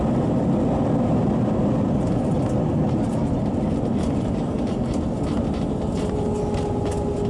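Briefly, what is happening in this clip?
Airbus A321 cabin during landing rollout.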